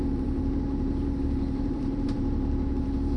Sound effects > Vehicles
2005 New Flyer D40LF bus idling #1 (MiWay 0552)
I recorded the idling engine of a Mississauga Transit/MiWay bus. This is a recording of a 2005 New Flyer D40LF transit bus, equipped with a Cummins ISL I6 diesel engine and Voith D864.3E 4-speed automatic transmission. This bus was retired from service in 2023.